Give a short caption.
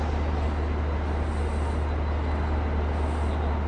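Diesel train engine idling: a steady, unchanging low drone with an even hiss of noise above it.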